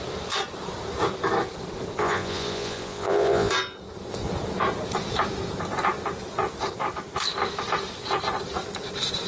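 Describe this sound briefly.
Small steel parts of a Sturmey-Archer S5C internal gear hub clicking and clinking as it is taken apart by hand, with scattered knocks as parts are unscrewed, lifted out and set down.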